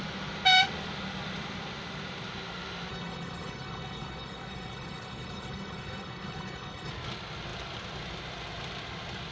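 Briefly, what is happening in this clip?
Vehicle horn heard from inside a moving vehicle over a steady engine and road hum.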